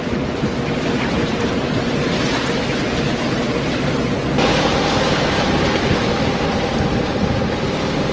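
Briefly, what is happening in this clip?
Strong wind buffeting the microphone over choppy water rushing past a small sailboat.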